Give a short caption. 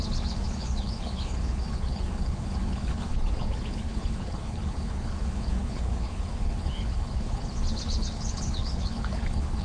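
Outdoor ambience: a steady low rumble.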